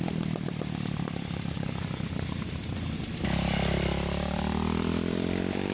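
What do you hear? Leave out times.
Yamaha YZ450F's single-cylinder four-stroke engine running through a Pro Circuit Ti-4 titanium slip-on exhaust as the bike is ridden, revving up and down with the throttle. The sound level jumps abruptly a few times.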